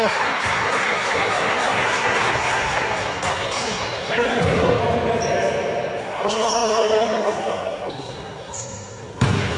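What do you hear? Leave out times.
Indoor basketball game sounds in a reverberant gym: a basketball bouncing on the wooden court, shoes squeaking briefly now and then, and players' voices calling out on the court.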